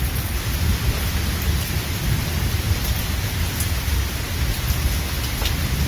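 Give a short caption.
Steady rain falling on grass and trees, with scattered close raindrop ticks.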